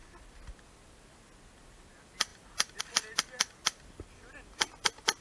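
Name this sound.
airsoft gun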